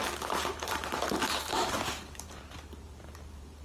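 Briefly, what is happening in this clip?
Takeout packaging being handled: a plastic bag crinkling and a foam clamshell container rustling as it is opened.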